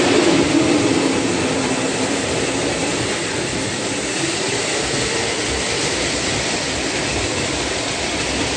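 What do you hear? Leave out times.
Märklin model train running on metal track.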